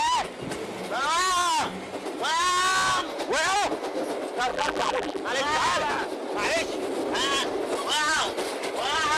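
Raised, high-pitched voices shouting and crying out in a scuffle, one strained call after another, over a steady rushing background noise.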